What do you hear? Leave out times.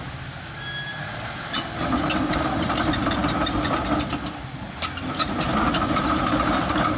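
John Deere 850K crawler dozer's diesel engine idling steadily.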